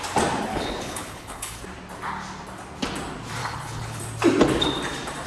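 Table tennis rally: the celluloid ball clicking sharply off the paddles and the table in an irregular series of hits, with a louder burst about four and a half seconds in.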